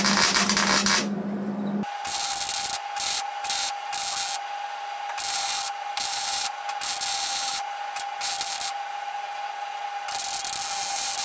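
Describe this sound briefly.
Electric welding arc on a sheet-steel car floor pan.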